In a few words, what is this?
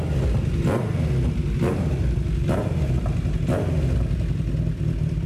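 motorcycle engine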